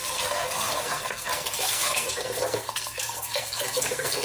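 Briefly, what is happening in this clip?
Chicken broth pouring in a steady stream from a carton into a pot of cooking ingredients.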